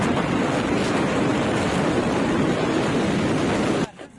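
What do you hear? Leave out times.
Loud, steady rush of wind buffeting the microphone, as on a motorcycle at speed.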